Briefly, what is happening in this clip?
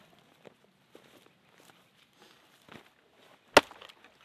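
Axe chopping into a weathered log.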